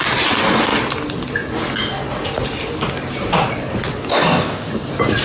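Plastic bag of tapioca starch rustling as the powder is shaken out into a glass mixing bowl, then a spoon clinking and scraping against the glass as the starch is stirred in, with a few sharp clinks.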